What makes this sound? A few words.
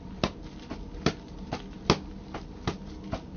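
nunchucks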